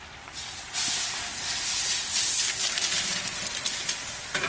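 Dry lentils poured into hot oil in a large aluminium pot, hitting the oil with a loud, steady sizzle that starts about a second in: the lentils frying before the rice goes in for khichdi.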